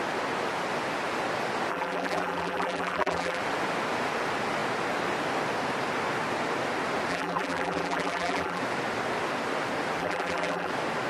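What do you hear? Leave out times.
Steady rain falling, a continuous even hiss that does not change.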